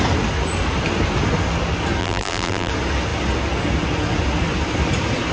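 Vehicle engines and traffic on a quayside, a low steady rumble, with two sharp knocks: one about a third of half a second in and another near two and a half seconds in.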